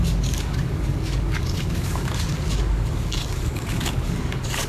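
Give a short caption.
Scissors snipping through a sheet of paper in irregular short cuts, with the paper rustling as it is turned.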